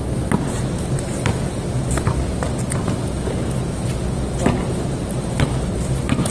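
Basketball bouncing on a concrete court: several sharp, irregularly spaced bounces over a steady low background hum.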